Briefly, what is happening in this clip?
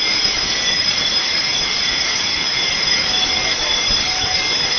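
Electric fire alarm bell of an automatic fire alarm system ringing continuously and very loudly, a fast metallic rattle with steady high ringing tones.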